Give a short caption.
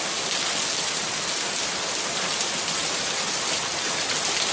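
A steady downpour of rain, an even hiss of many drops, with a few louder individual splashes here and there.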